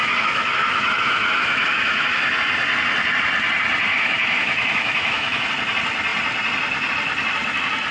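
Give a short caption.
N scale model train cars rolling along the track.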